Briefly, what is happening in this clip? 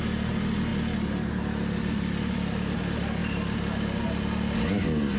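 MV Agusta F3 three-cylinder engine through its stock exhaust, idling steadily.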